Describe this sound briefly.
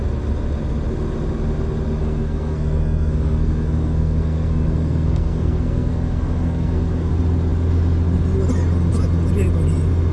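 Car engine running while driving, heard from inside the cabin with road noise.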